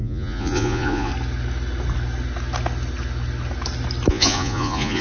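Bathroom sink faucet turned on and running into the basin, with one sharp knock about four seconds in.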